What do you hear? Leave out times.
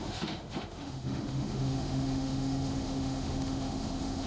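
Case Maxxum 125 tractor and Case RB 455 round baler running with a steady machine hum while the baler's tailgate is open and a finished straw bale drops out.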